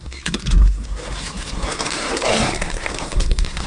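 A cardboard LEGO set box being opened and its plastic bags of parts pulled out: crinkling and rustling plastic with many small clicks, and dull thumps about a second in and again near the end.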